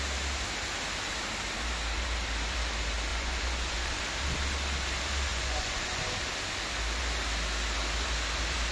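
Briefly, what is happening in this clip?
Heavy rain pouring down: a steady, even hiss, with a low rumble that comes and goes underneath.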